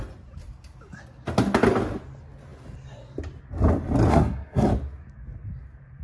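Rustling, knocking handling noise as the phone camera is moved about: a burst about one and a half seconds in, then two more around three and a half and four and a half seconds in.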